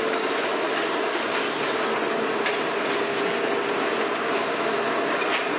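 Hitachi 350-based KMC 400 high-reach demolition excavator at work: a steady mechanical din with a faint steady hum, broken by scattered clicks and crackles from the demolition.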